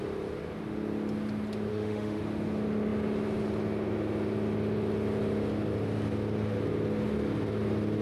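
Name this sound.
ferry engine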